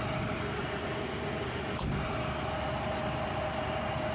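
Steady hum of fire engines idling in the street, with one sharp knock about two seconds in.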